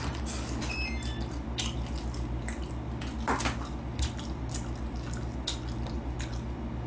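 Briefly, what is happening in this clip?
Chopsticks and a spoon clicking against bowls and dishes during a meal: scattered short clicks.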